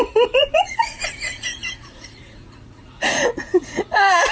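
A person giggling in a quick run of short, high-pitched bursts. After a short lull, a longer, wavering high laugh or coo comes near the end.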